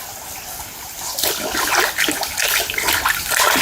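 River water splashing and trickling as pig intestine is rinsed by hand, in irregular splashes that grow louder from about one and a half seconds in and are loudest near the end.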